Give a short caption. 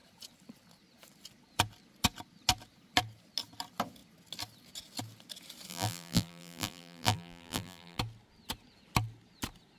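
Large knife chopping and shaving a bamboo pole.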